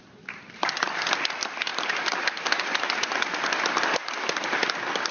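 Audience applauding: many hands clapping together, starting suddenly about half a second in.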